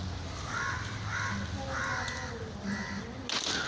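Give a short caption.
An elephant breaking and thrashing palm fronds with its trunk.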